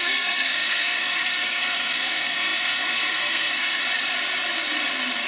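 Electric jigsaw running at full speed with its blade in the air, a loud, steady motor whine with a rattling, hissy edge.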